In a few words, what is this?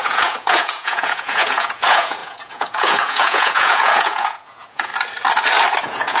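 hand tools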